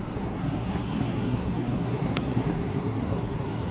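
Steady low rumble of road traffic and street noise picked up by an outdoor reporter's open microphone, with one short click a little past halfway.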